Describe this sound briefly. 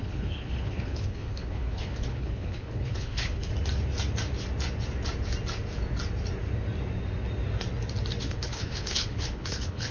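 Maggi instant noodles being crumbled by hand and stirred with a fork in bowls.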